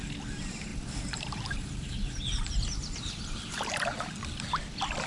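Shallow water sloshing and rippling around a wading angler's legs, with a steady low rumble of wind and a few small splashes near the end.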